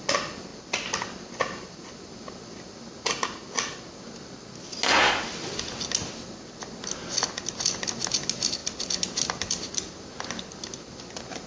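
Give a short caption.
Scattered light clicks and knocks from handling a boxed 1:43 scale model car on its display plinth.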